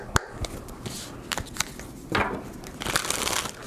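A deck of tarot cards being shuffled by hand: irregular sharp clicks and short rustles of card stock sliding against card stock.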